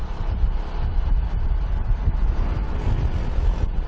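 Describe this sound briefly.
Wind buffeting the microphone of a camera moving along a road, a heavy, steady low rumble.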